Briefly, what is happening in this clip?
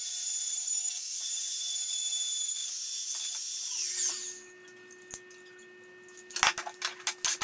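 Compact trim router running with a steady high whine.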